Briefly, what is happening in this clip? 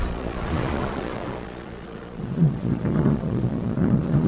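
Thunderstorm: rain with rolling thunder.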